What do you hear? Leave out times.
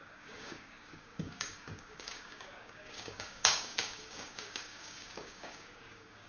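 Hands unsealing a Panini Spectra football hobby box and tearing open its foil card pack: irregular crinkling of wrapper and foil with sharp snaps and tears of cardboard, and the light clicks of cards being handled.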